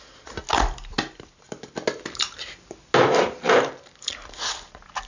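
Food packaging being handled and opened: crinkling and rustling with a few sharp clicks and taps.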